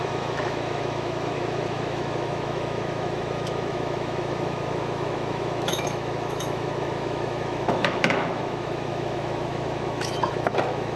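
A steady machine hum with hiss underneath a few light clicks and clinks of hand tools and wire being handled, the loudest about eight seconds in and a cluster near the end.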